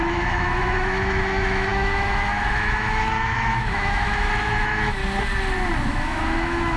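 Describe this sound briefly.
Motorcycle engine heard from on board at racing speed, with steady wind rush.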